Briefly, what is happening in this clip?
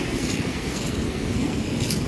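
Wind buffeting the microphone in a steady low rumble, with the wash of ocean surf behind it.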